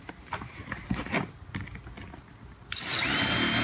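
Handheld electric drill starting up about three seconds in and running at a steady speed with a high whine, boring a hole through a folded coroplast (corrugated plastic) sheet. Before it, a few faint clicks and knocks of handling.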